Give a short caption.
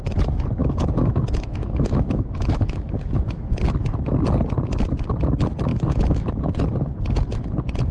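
Footsteps of someone walking on pavement close to the microphone: a steady, quick run of clicks and knocks with a low rumble underneath.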